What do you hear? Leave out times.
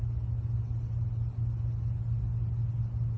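Steady low rumbling hum with no speech, unchanging throughout.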